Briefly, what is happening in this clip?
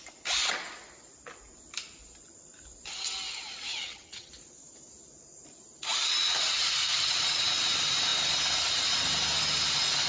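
Electric drill running in several bursts.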